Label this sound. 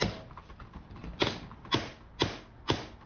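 ratchet wrench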